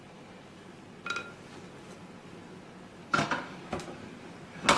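A handful of knocks from a mixing bowl and spatula against the foil baking pan as the last of the batter is scraped out: one short ringing clink, then three harder knocks, the loudest near the end.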